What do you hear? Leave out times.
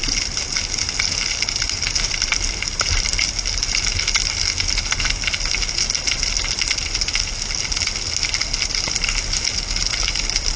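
Underwater reef crackle: a steady, dense patter of fine clicks, the snapping-shrimp noise of a rocky reef, heard underwater.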